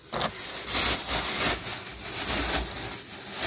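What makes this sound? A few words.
dry brush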